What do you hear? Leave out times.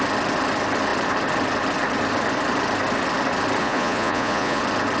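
Scania CN113CLL city bus's 11-litre diesel engine heard from inside the cabin, idling steadily while the bus stands.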